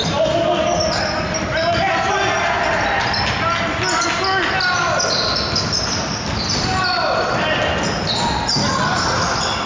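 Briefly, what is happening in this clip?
Sounds of a basketball game in a gym hall: the ball bouncing on the wooden court, sneakers squeaking and players' indistinct calls, all with hall reverberation.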